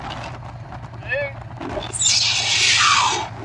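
Harley-Davidson V-twin motorcycle engine running steadily at low road speed. A rush of noise swells about one and a half seconds in and dies away about a second later.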